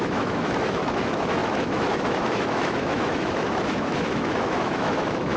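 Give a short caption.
Steady road and wind noise from a car driving at speed: an even rushing sound with no breaks or distinct events.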